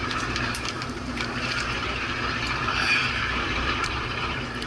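Fishing boat's engine running at idle in a steady low hum, under a wash of wind and water noise with a few small clicks.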